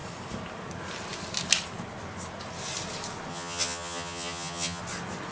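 Hands pressing and gathering cookie dough scraps together on a silicone baking mat: faint rubbing and rustling, with a few short soft clicks, the sharpest a little under two seconds in.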